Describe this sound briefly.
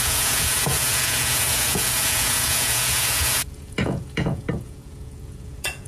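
Food sizzling in a hot frying pan while it is stirred, with occasional sharp taps of the utensil against the pan.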